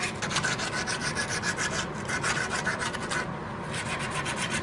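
240-grit sandpaper wrapped on a flat file, rubbed back and forth by hand along an iron trigger guard in quick strokes, about five or six a second. There is a short break about three and a half seconds in. This is the last, finest grit of the hand-sanding pass that smooths out file marks before browning.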